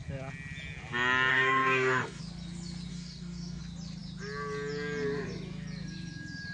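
Cattle mooing: one loud, long moo about half a second in, then a second, quieter moo around the middle, over a steady low hum.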